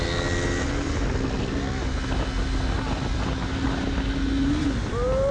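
Motorcycle engine under way, with heavy wind rumble on the microphone. The engine note drops off at first, holds steady at a low pitch for a few seconds, then rises again near the end as the rider opens the throttle.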